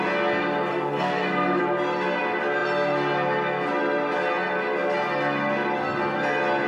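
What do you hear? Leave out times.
Full peal of the church bells of Paderborn Cathedral and the Market Church, many bells ringing at once, their strokes overlapping without a break.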